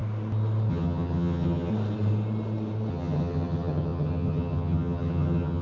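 Ryobi 80V 54-inch electric zero-turn mower cutting grass, its brushless blade motors spinning the twin blades at the low blade-speed setting: a steady electric hum with a low drone.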